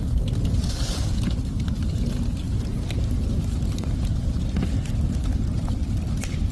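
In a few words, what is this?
fire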